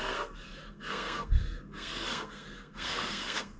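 A person slurping instant spaghetti noodles: four noisy slurps about a second apart, each lasting about half a second, with a short low thump about one and a half seconds in.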